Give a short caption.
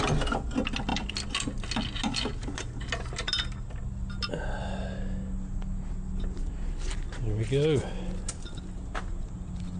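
Intermittent metallic clinks and knocks of hand tools, the engine hoist chain and a loosened motor mount being worked in a car's engine bay.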